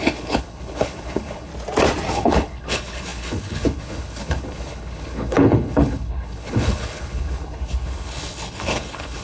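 A few scattered knocks and clunks of household items being taken out of a box and set down in a cabinet, the loudest about five seconds in.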